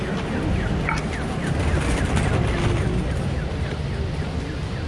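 City street ambience: a steady low traffic rumble, with a run of short, high, falling chirps throughout and one brief high tone about a second in.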